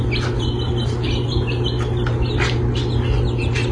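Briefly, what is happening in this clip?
Baby chicks peeping: many faint, short, high-pitched cheeps scattered throughout, over a steady low hum.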